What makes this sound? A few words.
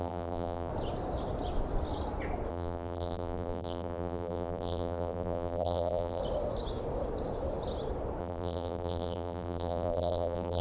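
bird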